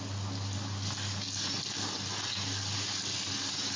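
Sliced onions and ginger-garlic paste sizzling in hot mustard oil in a steel kadai, the sizzle growing louder about one and a half seconds in, with a few light ticks of a steel ladle stirring the pan.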